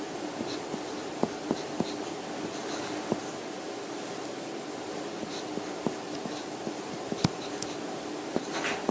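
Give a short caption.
Pen writing on paper: soft scratching strokes and small taps at irregular intervals, over a steady background hum.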